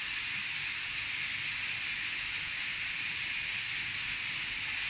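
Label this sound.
hiss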